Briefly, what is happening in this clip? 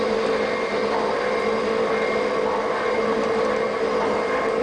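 Klopp 425 metal shaper running through a cutting pass on the flat of a Wilton bullet vise: a steady mechanical hum with a held mid-pitched tone.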